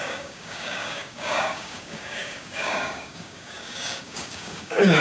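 Heavy breathing in short puffs about once a second, then a loud falling vocal cry or grunt near the end.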